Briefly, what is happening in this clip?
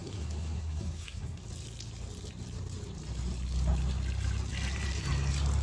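Water from a garden hose trickling and splashing onto a horse's legs as they are hosed down to cool them.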